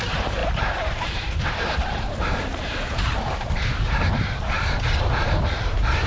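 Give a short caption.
Wind rumbling over the microphone while skate skis hiss and scrape on groomed snow in a repeated rhythm of strokes.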